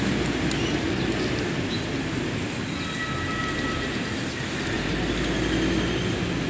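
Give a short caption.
Large open-air pyre burning, a steady rushing noise that holds without a break.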